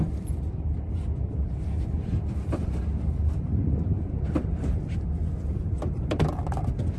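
Steady low rumble of a boat's engine on the water, with scattered knocks and clatters of objects being handled in a fibreglass boat, bunched together about six seconds in.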